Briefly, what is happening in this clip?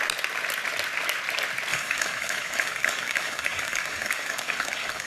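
Crowd applauding.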